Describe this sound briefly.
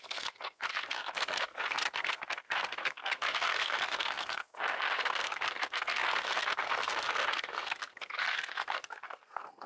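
Continuous rattling and clattering road noise from a bicycle being ridden, picked up by a camera mounted on the bike, with brief gaps throughout.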